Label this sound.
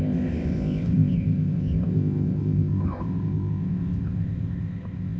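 bird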